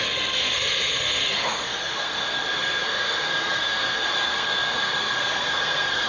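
Halo Capsule X cordless vacuum's motor running with a steady whine. About 1.5 s in it changes speed and runs a little quieter, then near the end it winds down with a falling whine as it stops.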